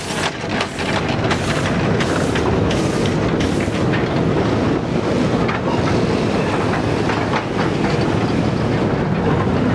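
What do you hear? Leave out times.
A 1928 German-built steam locomotive passes close by, loud and continuous, with a hiss of escaping steam.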